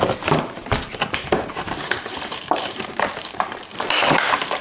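Stiff plastic blister packaging crackling and crinkling as hands work a headset out of it, a run of sharp irregular clicks and rustles.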